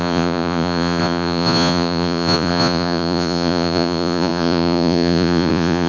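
KiHa 47 diesel railcar heard from inside the car as it slows for a station: a thin, high, steady squeal from the wheels and brakes over the running noise, dying away with the rumble about five seconds in.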